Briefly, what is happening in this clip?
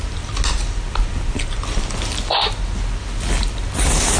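Close-up eating sounds: a couple of light clicks of a metal spoon on the plate.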